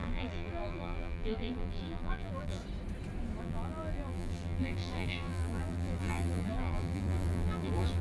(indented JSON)
{
  "title": "Hongkou District, Shanghai - Line 10 (Shanghai Metro)",
  "date": "2013-11-25 13:03:00",
  "description": "from Siping Road station to Hailun Road station, Binaural recording, Zoom H6+ Soundman OKM II",
  "latitude": "31.26",
  "longitude": "121.49",
  "altitude": "16",
  "timezone": "Asia/Shanghai"
}